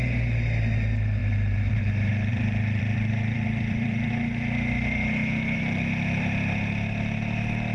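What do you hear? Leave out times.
Suzuki SV V-twin motorcycle engine heard from onboard, its pitch slowly falling and rising with the throttle through a series of bends.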